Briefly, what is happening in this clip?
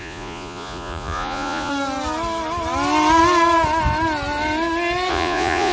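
The electric motor-driven propellers of a foam RC Boeing 787 model spooling up.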